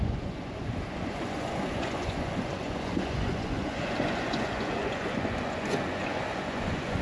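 Wind buffeting the microphone over small waves washing against a rocky shoreline, with a few faint knocks.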